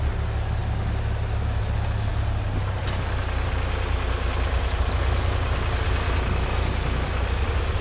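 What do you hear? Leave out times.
Vintage tractor engine running steadily while it pulls a mounted plough through the soil.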